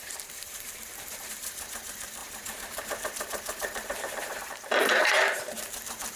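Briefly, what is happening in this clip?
Cloth and brush rubbing finish into a wooden ash axe handle, a soft scrubbing rustle with a few sharp knocks and crackles.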